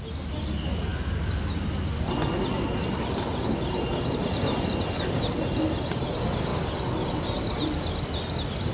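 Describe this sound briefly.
Outdoor garden ambience fading in: a steady low rumble and hiss.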